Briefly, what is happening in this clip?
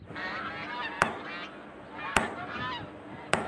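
A flock of white domestic geese honking and calling again and again.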